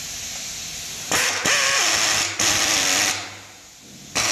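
Cordless drill-driver running in three short bursts, each shorter than the last, driving the top bolt of a front suspension fork leg.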